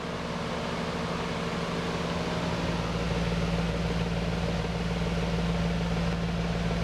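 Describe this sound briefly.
Large custom-built wall-mounted exhaust fan running steadily: a rush of air over a steady motor hum.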